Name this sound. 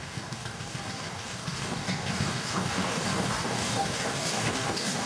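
steam locomotive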